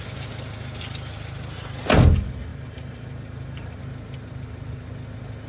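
A car engine idles steadily in the background. About one and a half seconds in there is one loud, short thump, followed by a few faint ticks.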